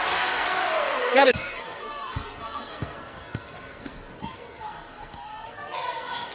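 Arena crowd cheering loudly for about a second and a half, cut off abruptly, then a basketball dribbled on a hardwood court, a handful of separate bounces under quieter crowd noise.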